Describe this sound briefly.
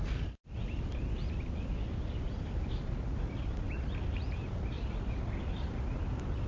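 Small birds chirping in short, frequent calls over a steady low outdoor background rumble.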